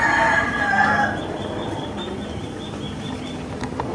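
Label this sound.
rooster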